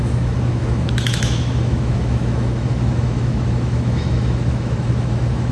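Steady low mechanical hum, with a few light clicks about a second in.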